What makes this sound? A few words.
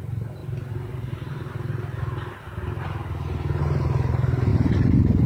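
vehicle engine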